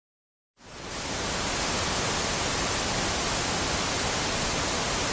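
Silence for about a second, then steady television static hiss fades in quickly and holds at an even level.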